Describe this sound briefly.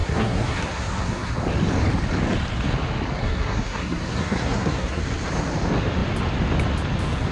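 Heavy wind rushing over the microphone on a fast downhill ski run, with skis scraping over snow.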